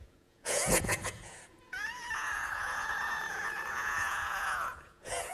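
A long, high, cat-like wail that rises sharply at its start and then holds for about three seconds. It sits between short, harsh noisy bursts, one about a second in and another near the end.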